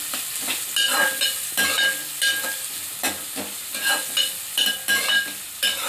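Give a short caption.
Green chillies and whole spices sizzling in hot oil in an aluminium kadai.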